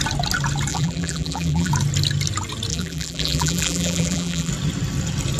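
Tap water running into a steel bowl of soaked maize kernels and black chickpeas, splashing and trickling over the grains as they are rinsed.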